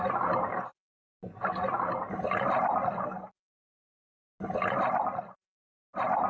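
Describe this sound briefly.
Scuba divers' exhaled air bubbling out of their regulators underwater.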